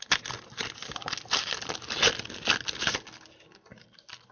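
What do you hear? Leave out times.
Foil wrapper of a Panini Clear Vision football card pack torn open and crinkled by hand.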